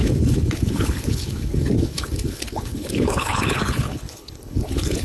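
Shallow muddy water splashing and sloshing as hands grope through it and the mud in search of fish, in irregular short bursts.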